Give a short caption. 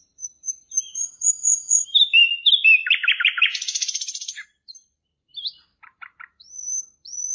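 Caged small grey songbird singing in about five bouts of rapid trilling phrases, with thin high whistled notes between them and short pauses between bouts.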